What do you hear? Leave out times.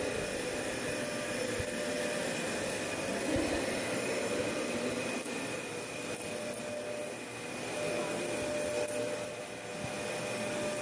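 Dyson Ball upright vacuum cleaner running steadily.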